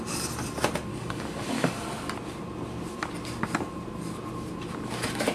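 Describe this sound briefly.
Fabric rustling and scraping as a protective sock is pulled on over a prosthetic foot, with scattered small clicks and handling knocks.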